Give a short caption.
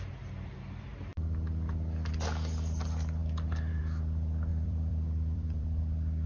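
Engine idling.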